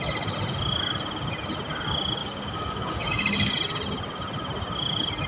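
Insects chirping: short buzzy trills repeating about every second and a half, four times, over a steady low rumble of outdoor background noise.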